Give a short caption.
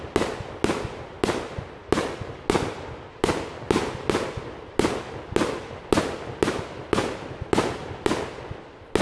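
A firework cake firing shot after shot from one spot.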